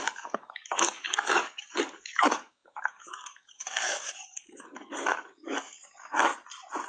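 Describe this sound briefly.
A person biting and chewing refrozen shaved ice: a rapid, irregular run of crunches, broken by a few short pauses.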